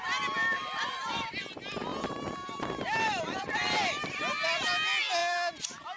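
Many voices calling and shouting over one another on the sidelines of a youth soccer game, with long, high drawn-out calls mixed in and no clear words.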